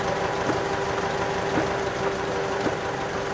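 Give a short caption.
Tangye horizontal stationary engine running steadily, its flywheel turning. A regular beat of mechanical knocks and clicks rides over a steady hum.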